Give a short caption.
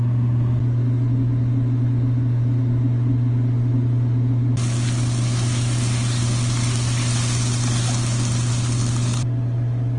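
A steady low machine hum with a few overtones runs throughout.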